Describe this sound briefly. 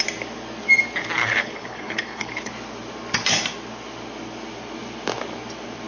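Small metallic clicks and knocks from handling a brass pin-tumbler lock cylinder and steel picking tools, freshly picked open.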